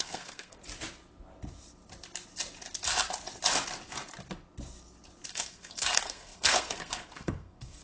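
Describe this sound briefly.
Topps baseball card pack wrappers crinkling and tearing as they are ripped open by hand, in irregular bursts of crackling with short quieter gaps, along with the rustle of cards being handled.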